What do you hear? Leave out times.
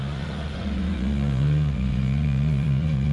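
Suzuki Sierra 4WD's engine revving as it drives through thick, clay-like mud, its pitch rising and falling.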